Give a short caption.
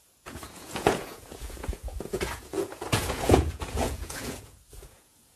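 Handling noise.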